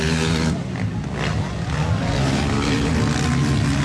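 Motocross bike engines running on the dirt track, a steady buzzing drone that dips briefly about a second in.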